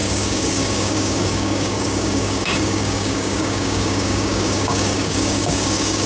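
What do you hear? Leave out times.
Tomatoes, onions and shrimp paste sizzling in a nonstick frying pan while a wooden spatula stirs through them, with a few sharp knocks of the spatula on the pan, a cluster of them.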